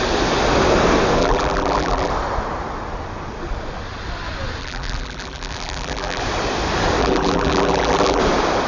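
Small sea waves breaking on a shingle beach and washing back over the pebbles. The wash swells twice, once about a second in and again near the end.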